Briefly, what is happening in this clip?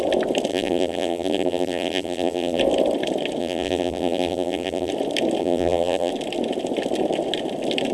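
Underwater noise picked up by a hydrophone.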